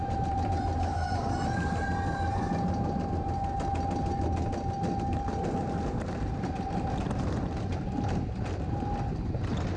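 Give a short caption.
Onboard sound of a sled coaster car rolling fast down its track channel: a continuous loud rolling rumble with a steady high whine from the running wheels that drops out briefly a few times.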